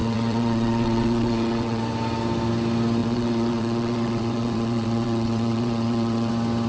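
Hydraulic scrap metal baler's electric motor and hydraulic pump unit running steadily, a constant machine hum with several steady tones.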